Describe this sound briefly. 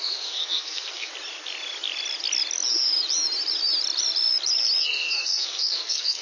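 Dawn chorus of songbirds at sunrise: many rapid chirps, trills and warbling phrases overlapping almost without pause, over a faint steady hiss.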